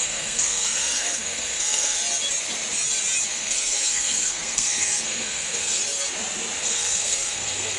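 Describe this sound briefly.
Handheld angle grinder running against the steel edge of a meat cleaver, grinding and sharpening the blade with a steady high whine.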